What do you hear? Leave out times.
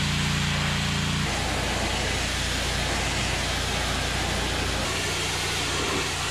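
Pressure washer running: a steady hiss of high-pressure water spray striking the fiberglass deck, over the low steady hum of the washer's motor.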